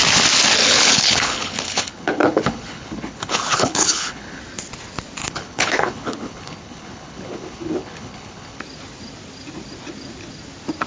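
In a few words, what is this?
bubble wrap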